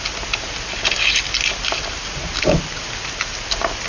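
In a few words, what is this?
foil wrapper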